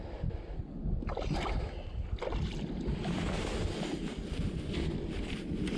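Wind buffeting the microphone with water lapping, and a few sharp clicks and rustles from handling a fly rod and line.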